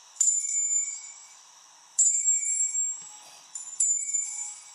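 Altar bell rung three times with ringing high tones that fade between strikes, sounding the elevation of the consecrated host at Mass.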